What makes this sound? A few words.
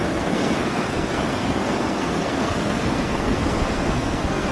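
river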